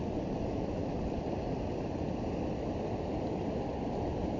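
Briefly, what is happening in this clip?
River water rushing over a weir and through the rapids below it, a steady heavy rush.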